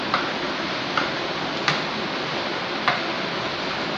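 A metal spoon clinking against a steel bowl four times at uneven intervals while thick custard is stirred, over a steady hiss.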